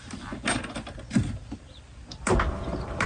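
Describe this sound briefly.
Scattered clicks and knocks of latches and fittings being shut in a motorhome as it is made ready to drive.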